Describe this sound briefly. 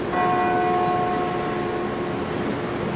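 Large bronze bell hung in a wooden frame, tolled slowly.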